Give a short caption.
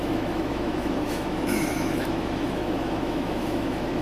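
Steady low machine hum and drone, unbroken throughout.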